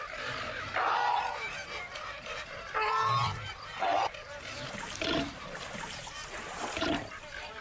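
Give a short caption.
A flock of flamingos calling.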